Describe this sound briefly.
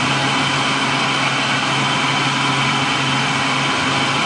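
Food processor motor grinding Oreo cookies and butter into crumbs.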